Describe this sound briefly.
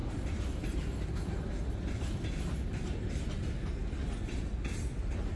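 Freight train hopper cars rolling past: a loud, steady rumble of the wheels and car bodies, with frequent short clicks from the wheels on the rail.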